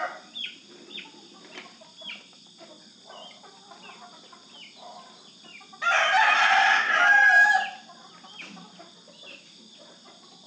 Sound effects > Animals
250727 052111 PH Roosters chicken chicks and dogs in the morning
Roosters, chicken, chicks, crickets and dogs in the morning. Recorded from the window of a house located in the surroundings of Santa Rosa (Baco, Oriental Mindoro, Philippines)during July 2025, with a Zoom H5studio (built-in XY microphones). Fade in/out and high pass filter at 180Hz -48dB/oct applied in Audacity.
ambience, atmosphere, barking, birds, chick, chicken, chickens, chicks, cock-a-doodle-doo, countryside, crickets, dog, dogs, farm, field-recording, insects, morning, outdoor, Philippines, rooster, roosters, Santa-Rosa, soundscape